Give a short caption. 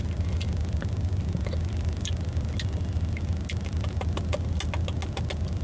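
Low steady hum of a car cabin.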